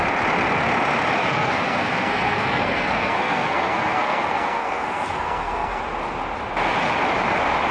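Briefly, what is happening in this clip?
Steady vehicle and engine noise that changes abruptly at cuts between shots.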